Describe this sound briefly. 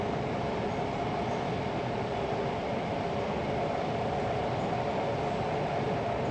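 Singapore MRT subway train running through a tunnel, heard from inside the carriage: a loud, steady rumble of wheels on track with a constant hum underneath.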